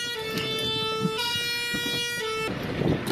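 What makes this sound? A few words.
siren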